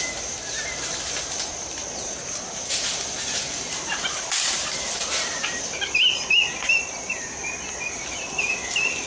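Tufted capuchin monkeys calling: a string of short, high chirping squeals in the second half, as the troop threatens an intruder. A single sharp snap about four seconds in is the loudest sound, over a steady high insect hum.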